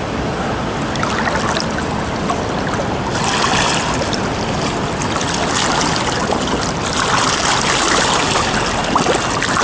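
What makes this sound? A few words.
swimming splashes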